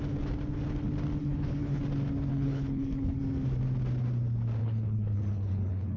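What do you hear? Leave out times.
Sport motorcycle engine running at a steady cruise, its pitch slowly rising and falling as it eases off and picks up again through the curves, with wind rushing over the microphone.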